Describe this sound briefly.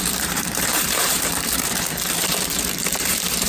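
Plastic packaging crinkling and rustling in irregular bursts as it is handled and pulled open.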